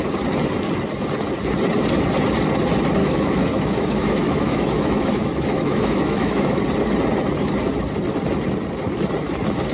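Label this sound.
rain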